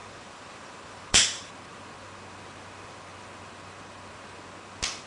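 Two sharp, hissy cracks, each dying away quickly: a loud one about a second in and a softer one about four seconds later.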